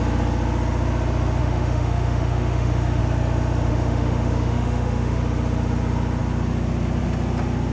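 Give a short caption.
Air-cooled flat-four engine of a 1960s VW Beetle idling steadily.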